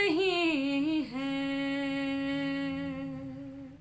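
A woman's unaccompanied voice singing a noha lament: a held note that wavers and drops in pitch about a second in, then a lower note held steady until it fades out near the end.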